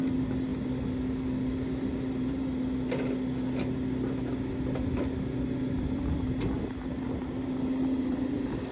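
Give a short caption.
Backhoe's diesel engine running steadily with an even hum, with a few sharp knocks along the way.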